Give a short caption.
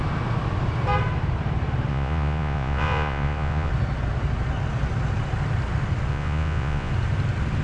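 Road traffic on a city street: a steady low rumble of vehicles.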